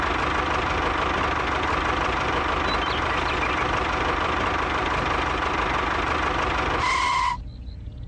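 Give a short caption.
Small electric motor of a toy tractor running steadily.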